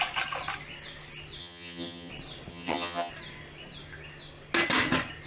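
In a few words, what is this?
pressure cooker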